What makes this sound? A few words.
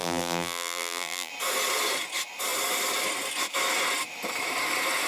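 belt sander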